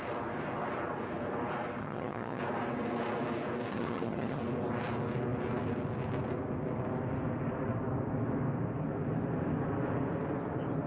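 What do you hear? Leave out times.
Saab JAS-39C Gripen fighter jet flying a display, its single Volvo RM12 afterburning turbofan making loud, continuous jet noise.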